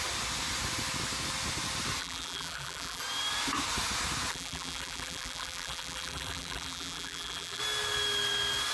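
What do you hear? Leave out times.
Corded Vonder drill in a drill-press stand running continuously while boring into a wooden block. Its motor whine dips in pitch each time the bit bites into the wood and climbs back as the load eases. A few sharp knocks are heard along the way.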